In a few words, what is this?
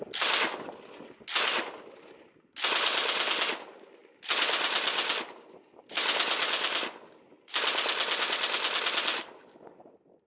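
machine gun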